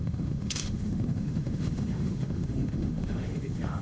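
Low, uneven rumble of wind buffeting the microphone, with one sharp click under a second in and a faint distant voice near the end.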